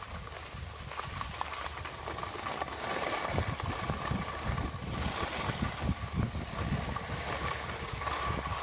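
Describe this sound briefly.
Skis sliding and scraping over packed snow on a downhill run, with wind buffeting the microphone in an uneven rumble. A thin steady tone runs underneath.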